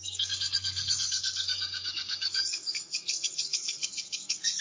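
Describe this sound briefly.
Songbird tutor ('masteran') recording: dense, overlapping high chirps and rapid trills.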